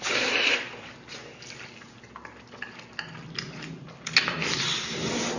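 Wet eating sounds of a man biting and chewing meat off a braised lamb leg: sucking and chewing, loudest in the first second, then quieter with scattered clicks of lips and teeth, and louder again near the end.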